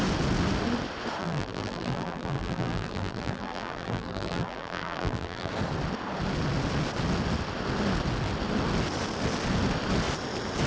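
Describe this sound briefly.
Onboard audio of a radio-controlled model aircraft in flight.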